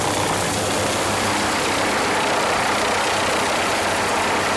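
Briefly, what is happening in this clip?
MQ-8B Fire Scout unmanned helicopter running with its rotor turning: a steady turbine and rotor noise.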